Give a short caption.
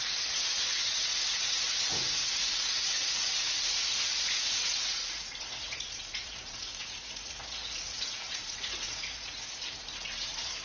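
Flour-dredged dory fillets sizzling as they shallow-fry in hot oil in a pan.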